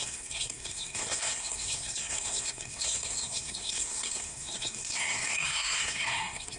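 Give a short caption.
A mother hen and her chicks foraging in dry leaves: rustling and light pecking taps.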